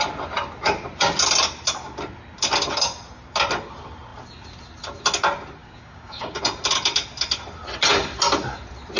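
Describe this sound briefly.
Hand ratchet wrench clicking in runs with short pauses between, as the transmission bolts are undone from under the car.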